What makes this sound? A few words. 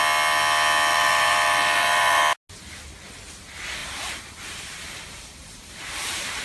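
hair clippers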